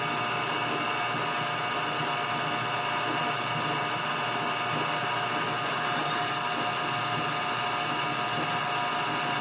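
Desktop CNC router running, its spindle motor spinning steadily while the stepper motors move the gantry: a steady machine whine made of several held tones.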